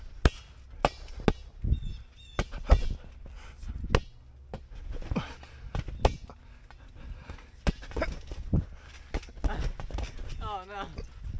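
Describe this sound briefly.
Irregular thumps of people bouncing barefoot on a trampoline mat and hitting a large inflatable ball back and forth.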